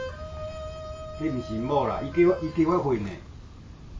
Unnamed Road, Xinshe District, Taichung City, Taiwan - Audio Postcard, Touke Mountain, Dakeng, Taichung, Taiwan 頭嵙山, 大坑, 台中, 台灣
While hiking at Dankeng Mountain, Taichung I heard an Erhu sound from one of the pavillions. Three friends were talking in native Taiwanese language. One of them was practicing erhu. I sat down for ten minutes to rest during this difficult hike and I recorded his play and their chat. I found out they were talking about a friend who used to hike together with the erhu player.
The player immediately quit playing when I took a picture. He must have been too shy as he is still learning to master the instrument.
Recorded at Touke Mountain, Dakeng, Taichung, Taiwan with my Tascam DR-40
Click following link to find more field recordings:
20 November